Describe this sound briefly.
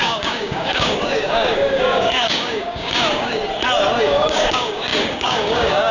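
Boxing gloves striking a trainer's hand-held pads during pad work: a string of sharp smacks at irregular intervals, with voices running underneath.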